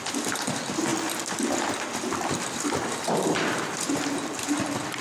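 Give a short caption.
Horse's hooves striking the sand footing of an indoor riding arena: a continuous run of soft hoofbeats at a slow gait.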